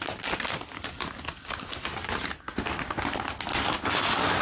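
Paper sheets and a clear plastic packet crinkling and rustling as they are handled, a run of irregular crackles with a denser stretch about three and a half seconds in.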